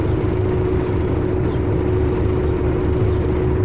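Diesel engine of a bus running at low speed, heard from inside the cabin: a steady low rumble with a constant hum above it.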